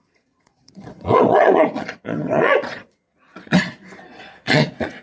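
A large dog barking and growling, a loud run of calls followed by sharp single barks about a second apart, directed at its own reflection in a mirror set over its food plate: the dog is guarding its food from what it takes for a rival dog.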